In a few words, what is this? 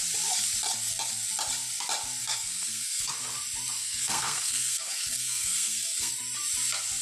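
frying food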